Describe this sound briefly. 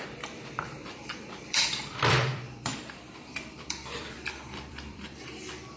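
Metal spoon knocking and scraping against a black earthenware soup bowl while stirring galbitang: about five sharp clinks.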